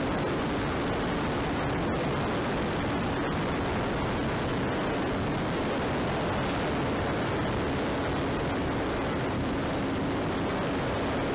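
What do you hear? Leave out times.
Rushing airflow noise on an RC model Corsair's onboard camera in flight, with the model's motor and propeller humming steadily underneath.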